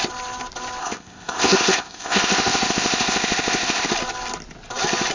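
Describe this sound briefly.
Domestic sewing machine basting around the edge of the fabric layers, running in short bursts of rapid, even stitching that stop and start several times as the fabric is turned around a curved edge.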